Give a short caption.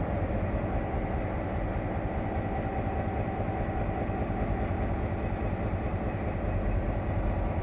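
KiwiRail DFB-class diesel-electric locomotive engine running loudly just after starting, heard close up at its open engine-room doors.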